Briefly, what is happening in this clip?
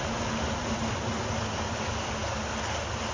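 Paddle steamer under way on the river.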